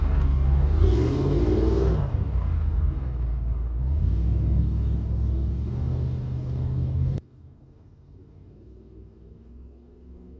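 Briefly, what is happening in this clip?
Glasspack exhaust of a 1996 Ford F-250 pickup idling close by with a steady rumble.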